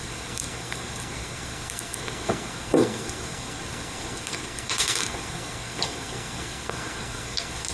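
Small metallic clicks and taps from gutting a lock cylinder: tweezers working in the core, the cylinder handled and pins set into a pin tray. One louder knock about two and a half seconds in and a quick flurry of clicks about two seconds later, with scattered light ticks around them.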